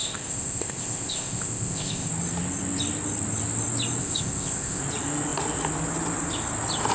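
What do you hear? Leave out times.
Steady, high-pitched drone of singing insects in a summer garden.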